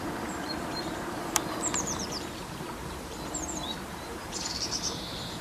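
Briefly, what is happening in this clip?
Small songbirds calling.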